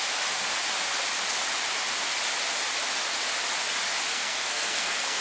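Steady rushing of running water in a koi pool, its surface kept churned and rippling.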